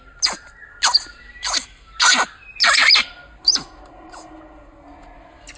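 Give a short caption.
A baby macaque giving a run of six or seven short, shrill squealing cries while being dressed.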